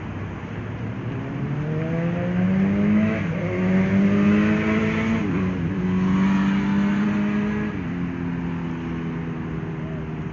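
A motor vehicle's engine accelerating through the gears: its pitch climbs and then drops at each shift, three times, getting louder towards the middle, then settles into a steady, lower note.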